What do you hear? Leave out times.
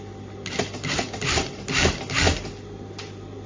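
Industrial lockstitch sewing machine with its motor humming steadily.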